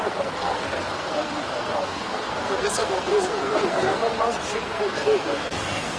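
Indistinct voices of several people talking at a distance, over a steady background of vehicle and street noise. A short sharp click comes about three seconds in.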